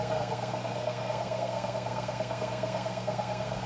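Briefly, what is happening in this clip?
Electric potter's wheel motor running with a steady hum while clay is thrown.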